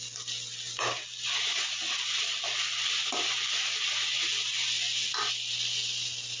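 Chopped drumstick (moringa) leaves sizzling as they stir-fry in an aluminium kadai, the hiss swelling about half a second in and slowly dying down. A spatula scrapes and knocks against the pan three times while stirring.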